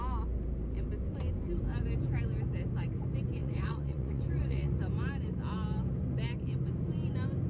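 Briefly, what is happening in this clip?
Steady low rumble of a semi-truck's idling diesel engine heard inside the cab, under a woman's talking.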